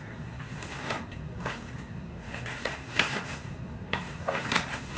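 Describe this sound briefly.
Pages of a paperback book being leafed through: a series of short, quiet paper rustles.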